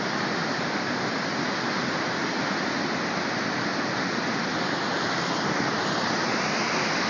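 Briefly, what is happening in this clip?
Fast white water rushing down a dam's concrete spillway chute: a loud, steady rush with no let-up.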